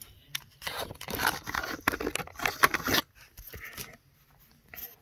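Handling noise from a phone camera being picked up and moved: irregular crackly rustling and scraping for about two and a half seconds, then softer rustling and a small click near the end.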